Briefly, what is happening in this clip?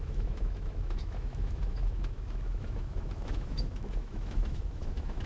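Reva G-Wiz electric car on the move, heard from inside the cabin: a loud low rumble of road and wind noise with frequent small knocks and rattles, and a faint whine from the electric drive that rises and falls in pitch as the speed changes.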